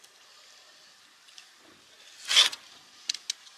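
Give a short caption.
Hand tools scraping and prying at the old sealant of a sailboat's deck hatch.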